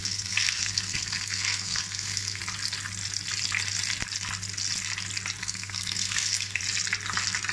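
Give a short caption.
Batter-coated Bombay duck fillets frying in hot oil in a pan: a steady sizzle full of fine crackles and pops.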